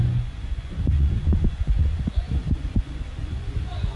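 Treadmill running with a low steady hum under regular footfalls on the belt, about three thuds a second.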